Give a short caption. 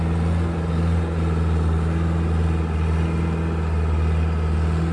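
Mercedes-Benz 608D motorhome's diesel engine running loudly at a steady speed under way.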